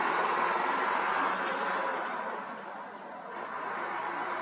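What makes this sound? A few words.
truck engine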